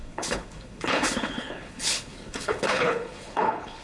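Footsteps on a hard floor and a wooden chair being moved at a wooden table, a string of sharp knocks and short scrapes; the loudest knocks come about a second in and twice more near the end.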